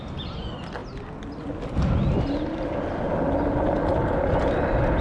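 Wind rushing over the microphone, with road noise, while riding an electric mini motorbike. The rush steps up in loudness about one and a half seconds in.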